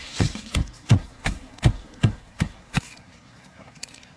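Stone pestle pounding garlic, shallots and black peppercorns in a stone mortar: about nine heavy strikes, two or three a second, stopping about two and a half seconds in.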